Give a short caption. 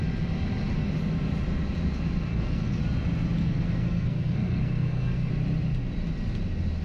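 Bus engine and road noise heard from inside the passenger cabin: a steady low rumble whose deep note swells and eases as it drives.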